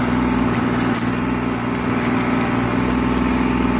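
Bobcat E35i mini excavator's diesel engine running steadily under digging.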